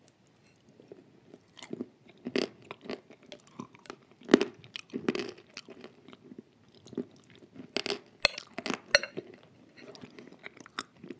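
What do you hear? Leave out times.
Close-miked mouth sounds of someone eating a thick cream mixed with crunchy nut crumb: wet chewing and lip smacks broken by many irregular sharp crunches as the nut pieces are bitten.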